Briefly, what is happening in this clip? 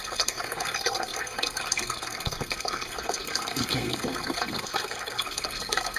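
Water trickling and bubbling in a snapping turtle's tank: a steady, dense crackle of small splashes and drips.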